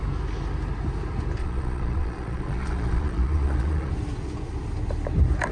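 Inside the cab of a Ram ProMaster van on the move: a steady low rumble of engine and road noise. A few short knocks come near the end.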